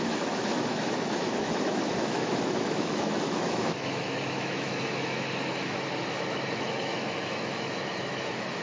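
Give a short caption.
New Holland TC5050 combine harvester running at work in the field.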